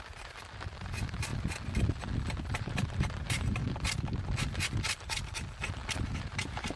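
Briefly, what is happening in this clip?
Knife carving a block of wood: a rapid run of short, crisp cuts and cracks as the blade bites into the grain.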